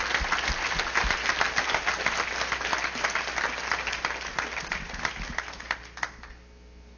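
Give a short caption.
Audience applauding.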